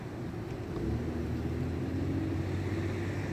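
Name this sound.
car engine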